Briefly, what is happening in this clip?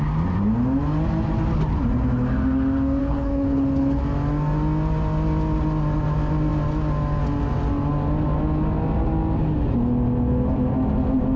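Race car engine heard from inside the cockpit, running hard at high revs and changing pitch through the gears.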